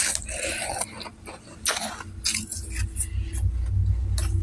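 Freezer frost being crunched between the teeth: a series of crisp, irregular crunches. A low steady hum comes in about halfway through.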